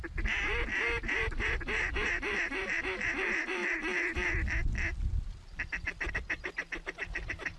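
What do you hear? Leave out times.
A large flock of waterfowl calling overhead in a dense, continuous chorus of short calls.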